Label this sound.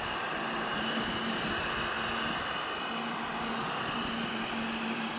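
heat gun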